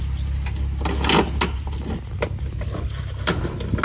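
A John Deere tractor's engine running low and steady, with a few sharp knocks over it, the loudest about a second in and near the end.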